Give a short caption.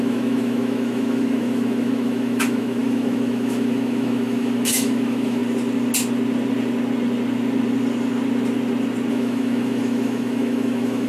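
A steady, low machine hum, with several sharp clicks scattered through it.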